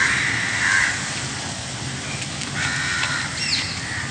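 Crow cawing: harsh caws in the first second and another call about three seconds in, over outdoor background noise.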